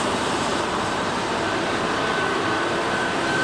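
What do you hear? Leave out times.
Cat 395 hydraulic excavator running steadily.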